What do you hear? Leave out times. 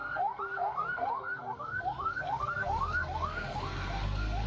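Ambulance siren wailing in a fast yelp.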